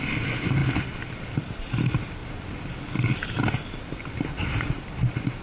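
Close handling noise as a yellow perch is lifted out of an ice-fishing hole: jacket rustle with several irregular dull knocks and taps, the loudest about three and a half seconds in.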